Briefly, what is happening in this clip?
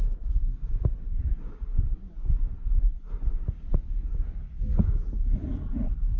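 Footsteps, knocks and clothing rub picked up by a body-worn camera moving through rooms, over a steady low rumble.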